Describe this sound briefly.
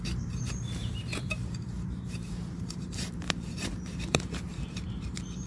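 Rustling and rubbing of leaf litter, grass and soil as a hand pulls termite mushrooms from the ground and bunches them, with a few sharp clicks. A steady low hum runs underneath.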